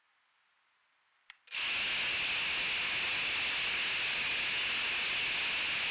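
3-inch FPV quadcopter's brushless motors with tri-blade props: after a click, they spin up sharply about one and a half seconds in and then run at a steady whirring idle on the ground. Near the end the sound brightens and a whine starts to rise in pitch as throttle comes in for takeoff.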